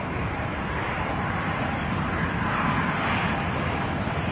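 Boeing 757 jet engine noise as the aircraft comes in to land: a steady rushing sound that swells briefly about three seconds in.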